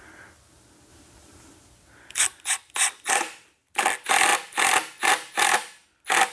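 Cordless drill/driver driving the screws that fasten a subwoofer driver to its enclosure, in short trigger bursts starting a little over one and a half seconds in: a few spaced spins, then about eight quick bursts roughly every half second as the screws run down and seat.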